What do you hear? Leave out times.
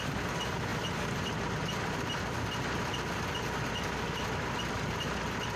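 Diesel engine of a tracked rice combine harvester running steadily.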